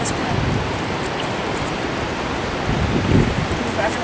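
Wind buffeting the microphone in gusty low rumbles, over a steady hiss of moving river water.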